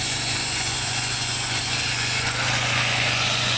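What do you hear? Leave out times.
Pickup truck engine running while the truck drives slowly over rough ground, in several edited takes with abrupt cuts between them. The last part is a steady hiss.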